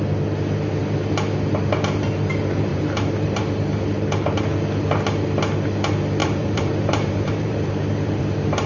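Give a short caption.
Wire whisk stirring a cheese sauce in a stainless steel saucepan, its wires ticking lightly against the pan over and over.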